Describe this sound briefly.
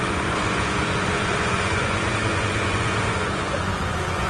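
Heavy diesel earthmoving machine engine revving up under load, holding.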